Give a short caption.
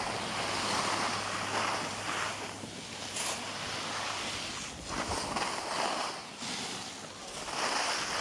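Wind rushing over the microphone with the hiss and scrape of edges sliding over packed snow while riding downhill, swelling and fading in surges.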